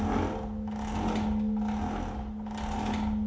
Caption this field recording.
Maletable (Orne), Église Notre Dame de la Salette, Le mécanisme + la Volée